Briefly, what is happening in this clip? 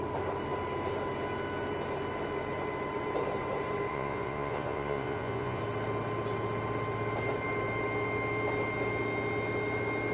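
Interior running sound of a KiHa 11-100 diesel railcar: a steady diesel drone and rail noise, with a whine that slowly rises in pitch as the railcar gathers speed. Wheels click over rail joints now and then.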